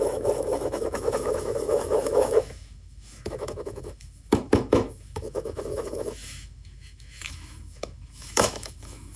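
Sakura Gelly Roll Metallic gel pen scribbling on paper, a continuous scratchy rasp for about three seconds, then two shorter bursts of scribbling. Between and after them come several sharp clicks and taps as pen caps are pulled off and pens are put down.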